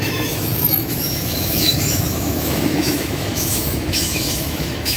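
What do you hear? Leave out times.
Double-stack intermodal freight train rolling past, its loaded container well cars giving a steady rumble of steel wheels on rail. High-pitched wheel squeals come and go throughout, with scattered clicks from the wheels.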